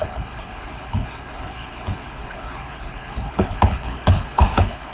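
Typing on a computer keyboard: a single click at the start, a few faint taps, then a quick run of keystrokes at about four a second over the last two seconds.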